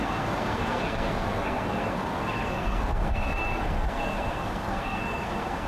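A vehicle's reversing alarm beeping faintly, one steady high tone repeated a little faster than once a second, over a low rumble that swells briefly about two and a half seconds in.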